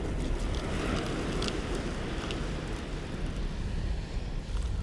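Steady rumble of wind buffeting the microphone over waves washing on the beach, with a few faint scattered clicks.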